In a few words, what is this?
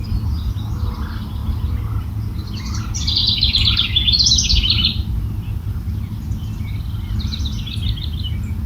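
bird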